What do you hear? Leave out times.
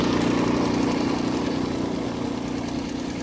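Two-wheel power tiller engine running steadily under load as the tiller churns through paddy mud, gradually getting quieter.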